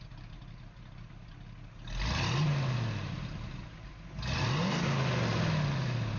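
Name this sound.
car engine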